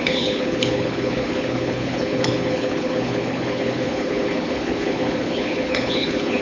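A metal spoon clinks and scrapes against a ceramic bowl as it stirs and scoops a milky dessert, giving a few sharp, separate clinks, two of them close together near the end, over a steady low hum.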